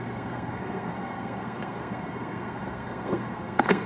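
Steady background hiss of room tone, with a faint click about halfway through and a few soft knocks near the end as a clear plastic portable blender cup is handled.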